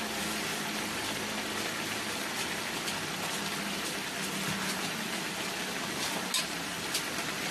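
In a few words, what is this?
simmering food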